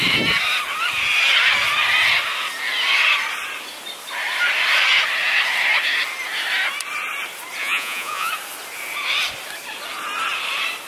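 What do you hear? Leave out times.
A dense, continuous chorus of many birds calling at once.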